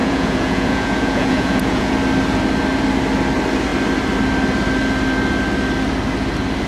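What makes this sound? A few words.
fire engine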